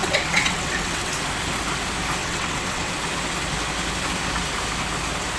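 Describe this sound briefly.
Fish in yellow turmeric broth simmering in a wok: a steady bubbling hiss.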